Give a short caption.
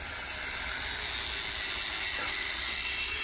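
Metalworking on a truck's steel chassis frame during frame reinforcement.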